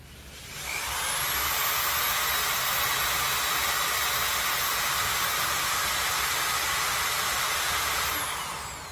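Power drill spinning a hard-plastic threaded piece on a bolt against a strip of coarse sandpaper, sanding down the threads. The drill speeds up about half a second in, runs steadily with a high whine, then winds down with a falling whine near the end.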